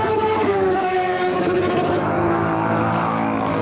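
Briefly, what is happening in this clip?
Motorcycle engines of a group ride. A steady low engine hum runs underneath.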